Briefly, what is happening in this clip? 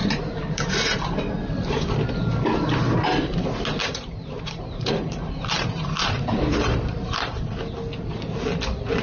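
Close-up eating sounds.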